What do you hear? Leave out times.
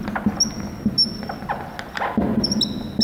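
Dry-erase marker squeaking on a whiteboard as words are written: many short, high squeaks with small clicks between the strokes.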